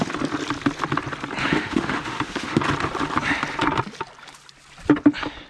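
Rapid clattering and scraping as a catch of signal crayfish is handled and tipped into a keep net, then two sharp knocks about five seconds in.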